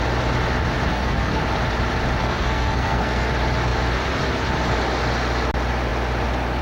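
A motorboat's diesel engine running steadily under way, its low hum mixed with the rush of wind and water past the boat.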